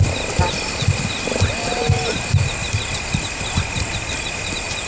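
Night grassland ambience: insects chirping, with a steady high trill and a quick run of small repeated chirps. Under it runs a string of soft low thuds roughly every half second, and a faint brief wavering call sounds about two seconds in.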